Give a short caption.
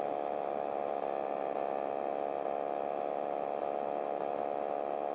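Paramotor engine and propeller running steadily at cruise power in flight, heard close up from the aircraft, with only slight changes in pitch.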